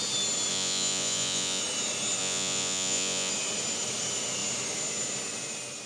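Turbine engine of a modified pulling tractor spooling down after its pull: a loud rush of jet noise with a high whine that falls slowly in pitch. It fades out near the end.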